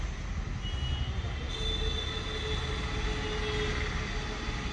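Steady low rumble of passing road traffic, with a thin high squeal from about a second in that lasts two to three seconds.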